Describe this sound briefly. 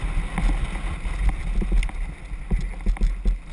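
Mountain bike riding fast down a loose gravel and dirt trail, heard from a camera on the rider: a constant low wind rumble on the microphone mixed with the rattle of tyres over stones and scattered sharp clicks and knocks from the bike.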